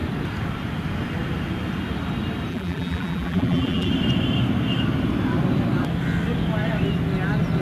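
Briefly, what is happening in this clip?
Loud outdoor background noise of road traffic with indistinct voices.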